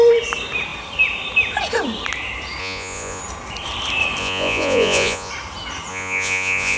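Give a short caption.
Woodland birds singing, with short chirps and trills throughout. A person's voice calls out a few times.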